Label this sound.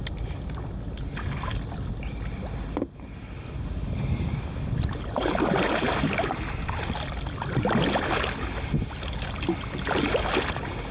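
kayak paddle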